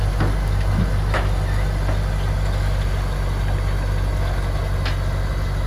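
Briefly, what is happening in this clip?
Jeep 4.0-litre inline-six, still on its stock exhaust manifold, running at a low, steady idle as the lifted Comanche crawler creeps forward off a trailer, with a few light knocks.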